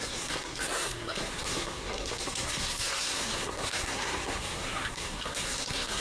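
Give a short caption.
Close-miked chewing of a soft braised sausage.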